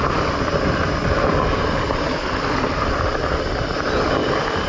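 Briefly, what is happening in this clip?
Trek Farley 9.6 fat bike ridden along a dirt forest singletrack: its fat tyres rolling and rumbling steadily over the trail, with wind noise on the microphone.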